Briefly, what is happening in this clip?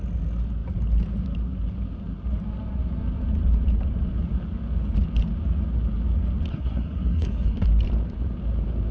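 Riding a bicycle: a steady low rumble of wind and tyre noise, with scattered short clicks and rattles.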